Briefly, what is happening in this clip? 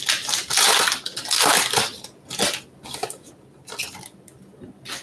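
A baseball trading-card pack wrapper being torn open by hand.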